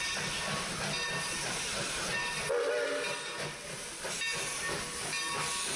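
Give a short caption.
Passenger coaches rolling past close by with a rumble and wheels clicking over rail joints.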